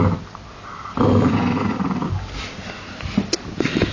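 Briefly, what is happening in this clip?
A small dog play-growling.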